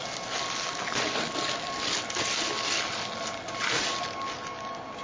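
Plastic packaging wrap crinkling and rustling as it is handled, with louder crackles about a second in and again about three and a half seconds in.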